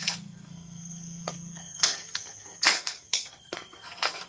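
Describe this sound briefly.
Cordless drill-driver unscrewing a muffler mounting bolt on a motorcycle.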